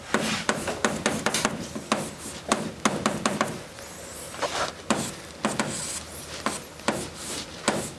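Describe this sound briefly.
Coloured chalk on a blackboard: quick runs of scratching, tapping strokes as boxes are hatched in, with short pauses between the runs.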